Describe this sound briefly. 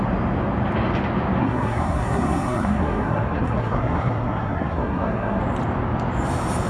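Steady low rumble of city traffic with a faint constant hum, dotted with small faint clicks.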